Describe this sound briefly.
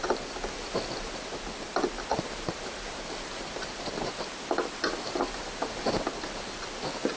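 Hand screwdriver driving the mounting screws of a kayak's plastic rudder control handle plate, with hands working at the plate.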